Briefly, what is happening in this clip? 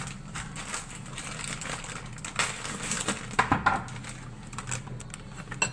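Metal spoon stirring and beating egg batter in a bowl, a quick run of clinks and taps against the sides.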